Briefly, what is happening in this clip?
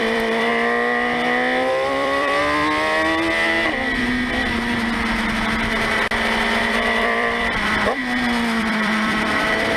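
Motorcycle engine pulling hard through a run of bends.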